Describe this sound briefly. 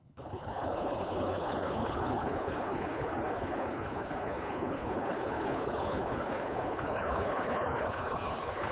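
Rhythmic abrasive rubbing strokes on the steel blade, quick and even, with a faint ring from the metal.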